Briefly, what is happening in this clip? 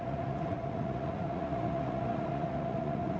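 WWII-era DUKW amphibious duck boat running under way on the water.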